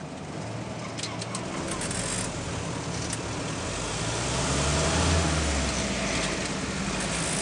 Santiago de Cuba, calle Enramada, riding in a Jeep
riding in a Jeep, driving down calle Enramada, one of the main shopping streets in Santiago
6 December 2003, ~17:00